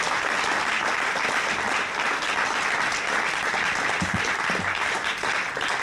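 Audience applauding, a dense steady clapping that starts to die away near the end.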